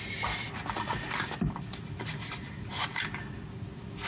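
Paper-craft handling on a tabletop: light rustles and clicks of paper and card being handled, with one dull thump about one and a half seconds in, as of an object set down on the table, and a brief rustle near the end.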